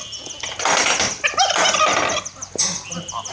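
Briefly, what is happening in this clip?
Animal calls: several bursts of wavering cries.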